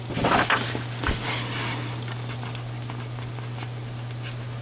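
Light handling of a paper sheet and pen: a brief rustle and a single click in the first second and a half, then only scattered faint ticks over a steady low electrical hum.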